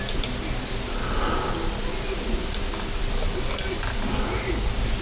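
A few scattered computer mouse clicks over a steady low hum.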